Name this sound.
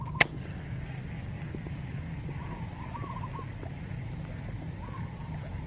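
bird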